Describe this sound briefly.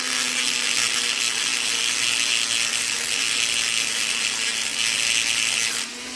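Flex-shaft rotary tool spinning an abrasive point against the steel of old pliers: a steady motor whine with a grinding hiss. The pitch dips and rises again several times as the point bites into the metal and eases off.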